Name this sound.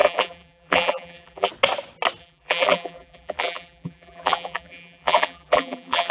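hammer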